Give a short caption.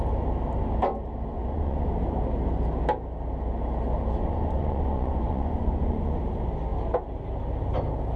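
A fishing boat's engine running steadily with a low drone, dotted with light clicks and knocks from fishing tackle being handled at the rail.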